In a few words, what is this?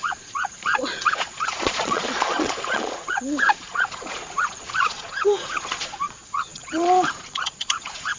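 dog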